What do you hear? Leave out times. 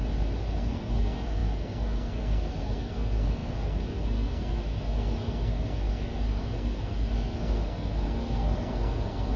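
Two Goodman air-conditioner condensing units running together: a steady low hum and rumble.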